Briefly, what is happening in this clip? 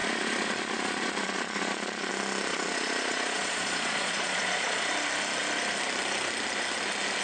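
Cheap Harbor Freight reciprocating saw with a dull blade cutting into a cast differential housing.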